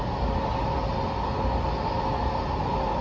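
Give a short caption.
Interior running noise of a Washington Metro 6000-series railcar under way: a steady rumble with hiss.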